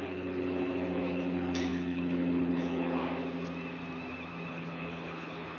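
A motor vehicle's engine running with a steady low hum, fading away over the last couple of seconds.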